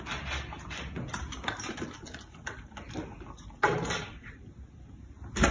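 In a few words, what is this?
dog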